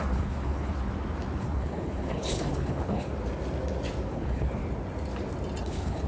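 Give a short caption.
Hands pressing potting soil down around a small succulent in a cup-shaped pot: faint scattered rustles and a few light clicks over a steady low hum.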